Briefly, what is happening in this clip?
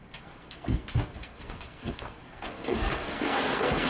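A person clambering in through a window over a counter.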